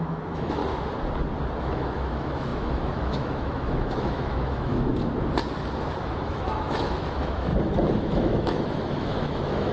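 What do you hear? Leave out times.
Tennis racket strokes on the ball as sharp pops.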